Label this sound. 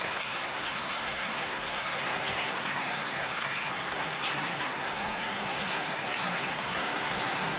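background noise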